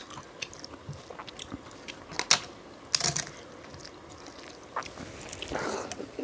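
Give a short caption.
Close-miked eating by hand: chewing and mouth sounds, the wet squish of rice and dal being mixed with the fingers on a metal plate, and a few louder crunches of fried papad.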